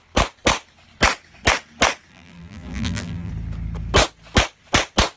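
Pistol fired in rapid strings: six shots over about two seconds, then, after a pause filled by a low rumble, seven faster shots about a fifth of a second apart.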